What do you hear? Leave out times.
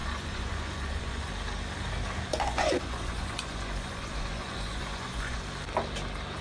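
Leafy greens stir-frying in a steel wok, with a steady low sizzle and hum. A few sharp clinks of utensils against the wok.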